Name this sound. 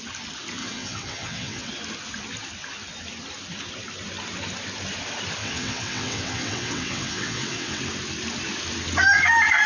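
rooster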